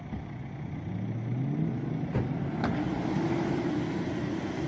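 SUV engine revving hard under load as a mired SUV is pulled out of silty mud on a tow strap, the pitch rising over about two seconds and then holding high. Two short clicks near the middle.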